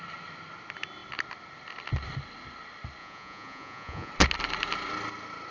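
Handling noise of a camera held against a motorbike's mirror: scattered knocks, rubs and low thumps, with one sharp loud knock about four seconds in, over a faint steady hum.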